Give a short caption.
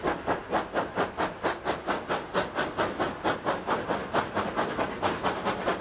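Two steam locomotives double-heading a passenger train, working hard, their exhaust beating in a rapid, even rhythm of chuffs with steam hissing between the beats. The leading engine is an Ivatt Class 2MT 2-6-0.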